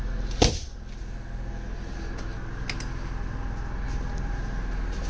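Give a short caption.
Steady low rumble.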